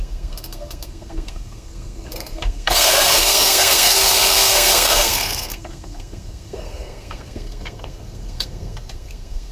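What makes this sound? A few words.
drill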